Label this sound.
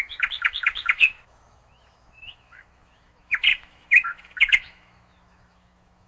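bird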